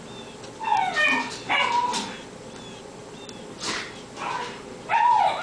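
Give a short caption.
Cairn terrier puppy barking, yipping and whining excitedly.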